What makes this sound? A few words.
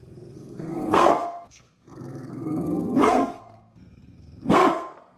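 dog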